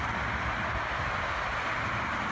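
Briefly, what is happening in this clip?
Combine harvester running while cutting and threshing wheat.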